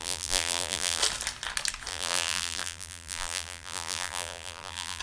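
Crinkly toy packaging rustling and crackling as hands pick and pull at it, trying to open it by a tear strip that won't give.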